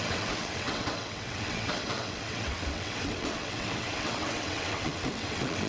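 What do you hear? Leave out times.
A diesel train running along the track: a steady rumble of wheels on rails with scattered short clicks.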